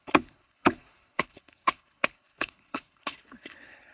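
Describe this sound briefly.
Batoning.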